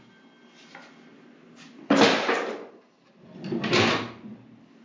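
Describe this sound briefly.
Circular saw cutting across an old wooden door, running steadily.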